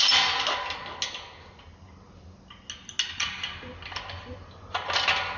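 Steel parts of a hunting-blind tower clanking and knocking together during assembly: a string of sharp metallic knocks with brief ringing, the loudest just after the start, a quiet spell around one and a half seconds in, then more knocks.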